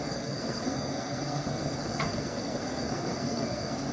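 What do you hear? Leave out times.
Tomato-and-chickpea curry simmering in a frying pan over a gas burner: a steady bubbling hiss.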